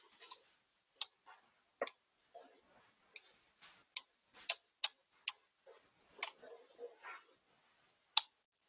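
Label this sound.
computer mouse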